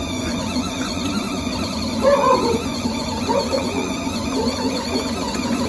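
Mini portable washing machine running its wash cycle: a steady motor hum with soapy water and clothes churning in the tub.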